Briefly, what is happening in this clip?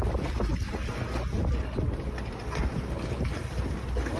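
Wind buffeting the microphone on a moving boat, over the boat's steady low engine drone and water rushing past the hull.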